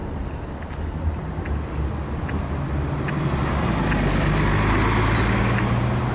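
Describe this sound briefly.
City street traffic: cars and buses running past in a steady stream.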